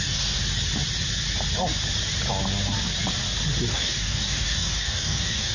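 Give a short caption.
A steady high background hiss.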